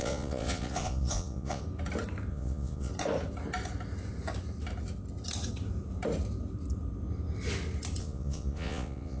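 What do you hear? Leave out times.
Irregular clicks and light metallic clinks as a scooter tyre is pushed and worked by hand onto its hub-motor wheel rim.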